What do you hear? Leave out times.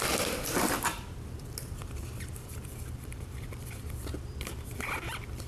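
A foil trading-card pack wrapper being torn open.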